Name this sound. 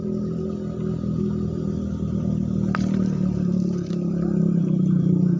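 engine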